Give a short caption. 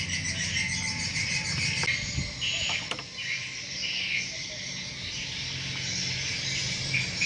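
Outdoor ambience of insects and birds.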